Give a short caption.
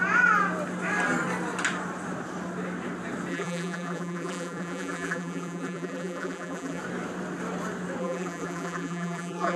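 Ferry's engine running with a steady low hum under an even wash of noise.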